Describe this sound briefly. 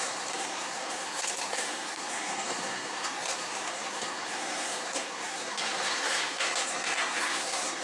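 Raccoons crunching dry dog food kibble.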